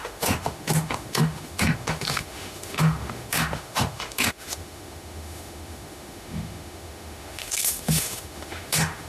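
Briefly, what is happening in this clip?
Hands squishing and poking slime, making sticky wet clicks and pops.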